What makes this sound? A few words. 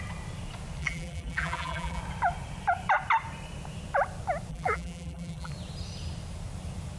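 wild turkey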